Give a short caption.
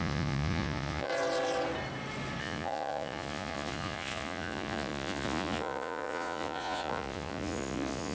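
Norfolk Southern diesel locomotive horn blowing the grade-crossing signal: long, long, short, long.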